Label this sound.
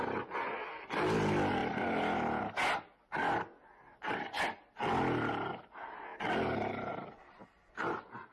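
gorilla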